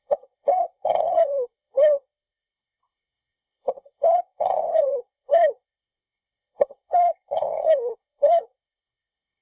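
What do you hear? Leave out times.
Spotted dove cooing.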